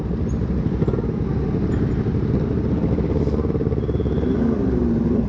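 Motorcycle engines running in a slow traffic jam, a steady low rumble of engine pulses.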